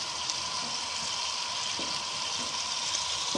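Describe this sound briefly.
Minced chicken and spice masala sizzling in oil in a non-stick frying pan, with a steady hiss.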